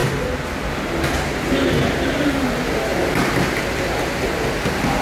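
Small plastic water bottles knocking onto a wooden floor several times during a children's bottle game, with faint children's voices under a steady background hiss.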